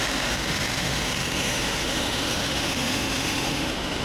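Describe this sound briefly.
Single-cylinder vertical brass model steam engine running on steam from its small boiler: a rapid hissing chuff over steady steam hiss.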